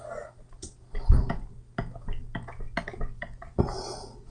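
Computer mouse and keyboard clicking in an irregular string of light clicks while retouching with the healing brush, with one louder dull knock about a second in.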